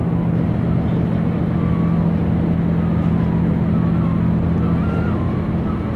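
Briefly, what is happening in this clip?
A small tugboat's diesel engine running with a steady low hum as it motors past.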